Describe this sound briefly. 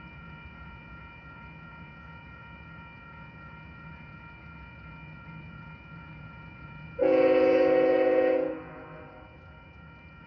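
Diesel locomotive's multi-chime air horn sounding for a grade crossing as the train approaches: a long blast, a short toot.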